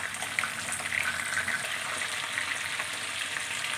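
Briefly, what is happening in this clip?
Chicken pieces shallow-frying in hot oil in a kadhai: a steady sizzle with scattered small pops and crackles, while the pieces are turned over with tongs and a slotted spatula.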